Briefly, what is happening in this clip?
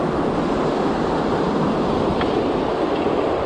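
Steady rushing of white-water rapids in a boulder-strewn mountain river, with a few faint clicks.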